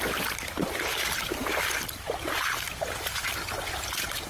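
Footsteps crunching over a beach of pebbles and broken shells, an irregular run of short crunches and clicks.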